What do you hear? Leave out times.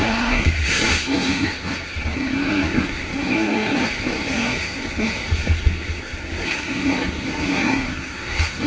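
Motocross bike engine revving hard and easing off over and over.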